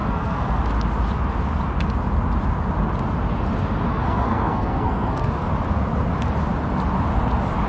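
Steady motorway traffic noise with a heavy low rumble, and a few faint ticks scattered through it.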